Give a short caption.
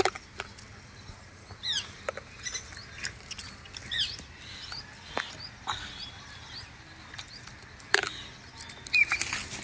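Birds chirping outdoors.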